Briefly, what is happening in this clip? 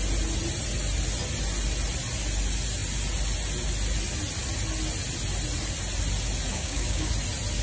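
Flatbed inkjet printing and cutting machine running: a steady airy hiss over a low hum.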